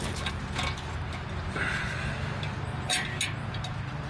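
Light metal clinks and a brief scrape as a Flowmaster muffler and its 3-inch exhaust clamp are handled and worked onto the exhaust pipe, with two sharp clinks a little after three seconds, over a steady low hum.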